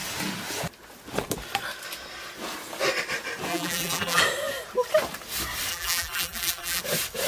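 Rustling, scraping and knocking handling noises inside a truck cab, with a run of quick scratchy strokes in the second half and a few brief murmured voice sounds.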